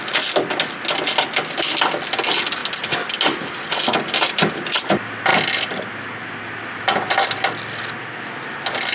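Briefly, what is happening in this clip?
Hand socket ratchet clicking rapidly as it turns the rear bumper's mounting nuts on the truck frame.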